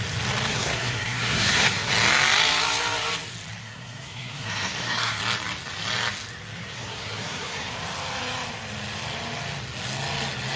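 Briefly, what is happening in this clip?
Demolition derby cars' engines running and revving, their pitch rising and falling again and again.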